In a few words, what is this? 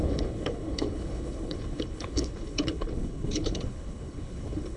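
bicycle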